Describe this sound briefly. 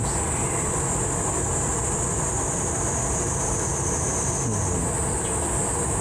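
Steady roar of a gas-fired glass furnace's glory hole while glass is heated on a blowpipe, under a continuous high-pitched insect drone.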